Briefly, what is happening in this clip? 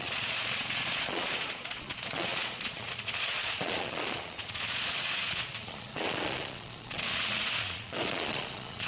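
Aerial fireworks going off in quick succession.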